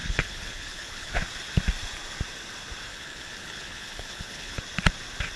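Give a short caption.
Mountain stream water rushing steadily over rocky cascades into a pool. A few sharp knocks cut through it.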